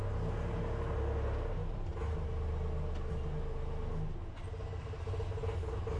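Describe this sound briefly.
Farm tractor engine running steadily under load while corn silage is dug out of the silo, with a steady whine over the engine.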